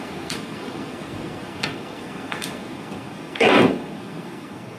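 Hands handling a small coax adapter and a hand tool: a few light clicks, then a louder, longer clatter about three and a half seconds in.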